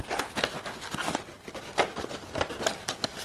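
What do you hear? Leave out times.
Soft rustling and scraping of paperback book pages being turned and folded by hand, in scattered short bursts.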